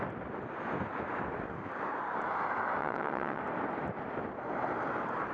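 Wind rushing over a bicycle-mounted camera's microphone while riding, with the noise of a car that has just overtaken the bicycle and is pulling away ahead, loudest from about one and a half seconds in.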